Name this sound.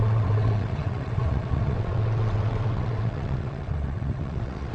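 tractor engine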